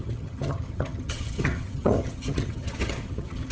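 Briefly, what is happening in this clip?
Light clinks and taps of kitchen utensils, a measuring spoon, a spatula and a glass bowl, being handled while ingredients are measured out.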